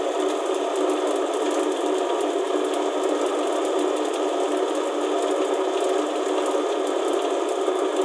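Diesel transfer pump and East-Man mechanical litre meter running steadily as diesel is dispensed, the meter counting up the litres.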